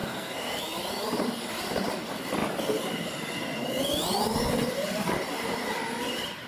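R/C monster trucks' electric motors and gears whining, the pitch rising as the trucks accelerate, three times over, over a steady rush of drivetrain and tyre noise on concrete.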